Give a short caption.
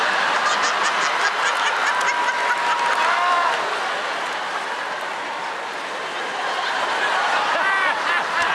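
Large theatre audience laughing and cheering.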